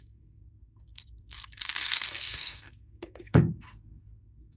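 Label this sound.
ice-cube tray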